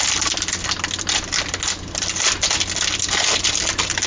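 Foil wrapper of a Panini Prizm football card pack crinkling in a rapid run of crackles as it is handled and torn open.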